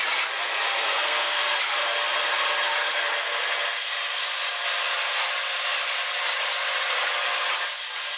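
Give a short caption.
Bobcat skid-steer loader running steadily as it drives across gravel.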